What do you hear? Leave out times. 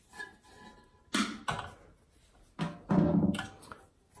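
Plastic refill hose and clip of a toilet fill valve being handled and fitted inside a ceramic toilet tank.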